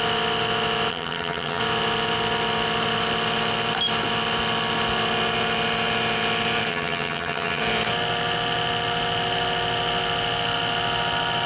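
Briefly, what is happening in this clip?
Small electric vacuum pump sealed on a coffee dripper whirring steadily during a vacuum bloom, with a few clicks.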